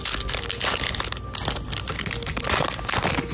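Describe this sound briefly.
Foil trading-card pack wrapper crinkling and crackling irregularly as it is handled and torn open.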